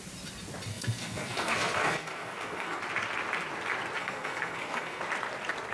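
Audience applauding in a hall. The clapping swells to a dense burst about one and a half seconds in, then thins out to scattered single claps.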